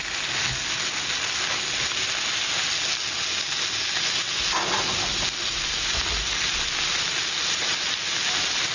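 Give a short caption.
Sizzler plate sizzling steadily: hot oil, sliced onions and tandoori chicken pieces hissing on the stove-heated iron plate.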